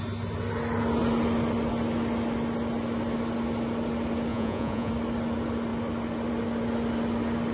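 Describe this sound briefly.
Burner and blower fan of an old Hinode flat-bed grain dryer running, just lit, with a steady hum.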